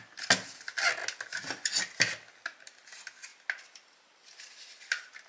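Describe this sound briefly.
Hand work on a workbench.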